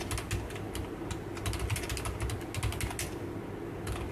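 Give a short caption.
Continuous typing on a 7sPro keyboard fitted with Yushakobo Fairy silent linear switches and Keychron double-shot PBT keycaps. The keystrokes are soft, muted clicks with low thuds, falling in an uneven stream.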